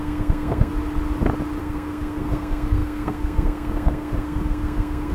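Steady background hum: one constant tone over a low rumble, with occasional faint ticks.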